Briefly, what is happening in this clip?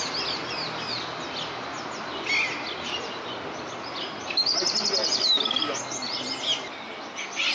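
Several small songbirds chirping and singing, with overlapping high phrases throughout.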